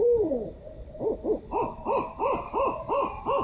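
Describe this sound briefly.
Owls hooting and chattering in excited bouts of rapid, short, falling notes with brief pauses between bouts, over a steady high insect trill.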